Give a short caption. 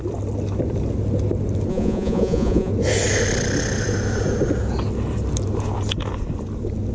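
Wind buffeting the microphone aboard a bass boat.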